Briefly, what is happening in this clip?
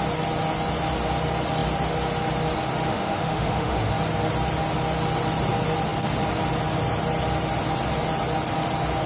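Steady hum and hiss of room noise, like a running fan, with a few short clicks.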